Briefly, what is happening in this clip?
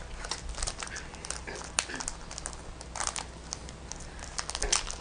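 Trading-card booster pack wrapper crinkling and crackling in the fingers as it is worked at and pulled to tear it open, in quick irregular crackles with a few sharper snaps. The pack is stubborn and slow to tear open.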